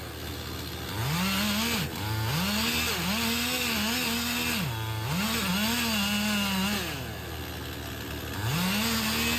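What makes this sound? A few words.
chainsaw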